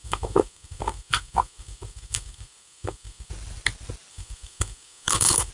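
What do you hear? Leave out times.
Close eating sounds of a person eating rice and dal by hand: scattered soft clicks and smacks as fingers mix the rice in the plate and the mouth works.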